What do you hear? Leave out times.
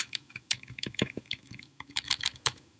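Typing on a computer keyboard: a quick, irregular run of key clicks as a variable name is deleted and retyped.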